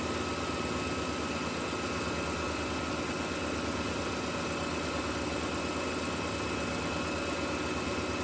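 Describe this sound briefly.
Vintage Hoovermatic twin-tub washing machine running steadily, its motor and drain pump humming as the pump pushes water out through the drain hose, which splashes into the sudsy wash tub.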